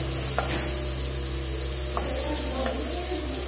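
Diced onion and garlic sizzling steadily as they fry in butter in a nonstick frying pan, with a few faint clicks.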